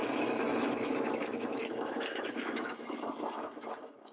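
Benchtop drill press running, its bit cutting through an aluminium rod and throwing off metal chips, a steady mechanical din that dies away over the last second or so.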